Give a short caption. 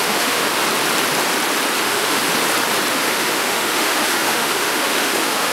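Shallow, clear river water rippling and babbling over a bed of cobbles, a steady rushing with no changes.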